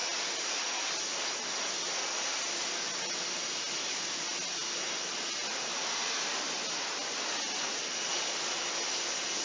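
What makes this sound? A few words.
pressure washer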